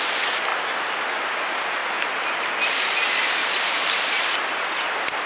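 Steady outdoor background noise, an even hiss with no engine or train sound standing out, and a few faint high chirps about halfway through.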